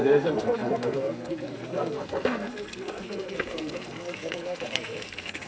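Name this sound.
water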